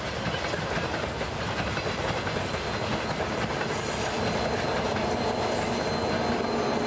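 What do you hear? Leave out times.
Loaded coal wagons rolling past, with the steady rumble and clatter of their wheels on the rails.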